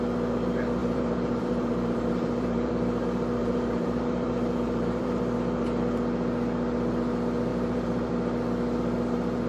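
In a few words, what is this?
boat engine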